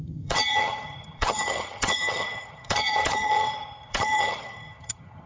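Six shots from a Kahr CT380 .380 ACP pocket pistol in an irregular string, each followed by the clang of a hit steel plate target ringing out over most of a second.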